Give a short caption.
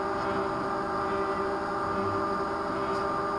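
80 W CO2 laser cutter running: a steady machine hum with several fixed tones over a light hiss, typical of the cutter's exhaust fan and air pump.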